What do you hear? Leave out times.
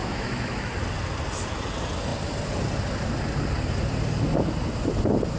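City street traffic.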